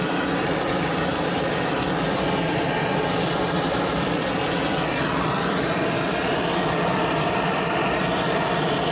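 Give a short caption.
Handheld gas torch burning steadily, its flame a constant, unbroken noise.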